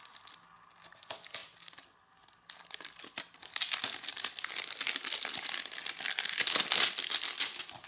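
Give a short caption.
Plastic shrink wrap being torn and peeled off a DVD case. A few scattered clicks and rustles come first.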